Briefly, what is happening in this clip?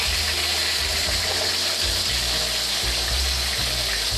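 Hot oil sizzling in a steady hiss around a whole sea bream shallow-frying in an iron wok.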